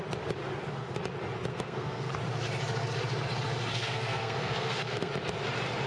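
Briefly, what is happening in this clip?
Fireworks display: a dense, continuous barrage of aerial shell bursts, with overlapping booms merging into a steady rumble and crackling throughout.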